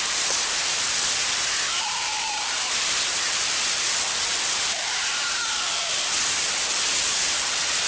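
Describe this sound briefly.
Steady static hiss on the recording, a bright, even noise weighted toward the high end that masks everything else.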